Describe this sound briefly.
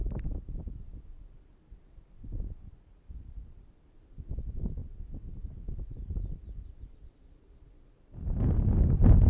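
Wind buffeting the camera's microphone.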